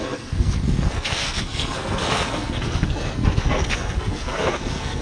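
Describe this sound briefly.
Fire hose nozzle spraying a water stream onto a burning barn roof.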